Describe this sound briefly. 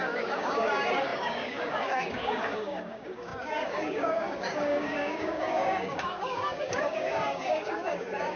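Many people talking at once in a large room.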